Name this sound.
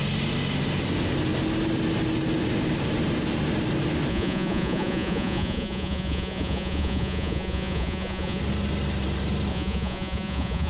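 pickup truck engine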